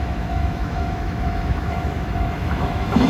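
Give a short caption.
Japanese level-crossing warning bell ringing steadily over the growing rumble of an approaching train.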